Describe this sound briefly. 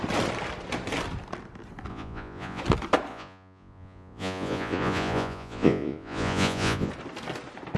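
Paper takeaway bag rustling and crinkling as it is handled and emptied, with sharp knocks as cardboard nugget boxes and plastic sauce tubs are set down on a hard countertop.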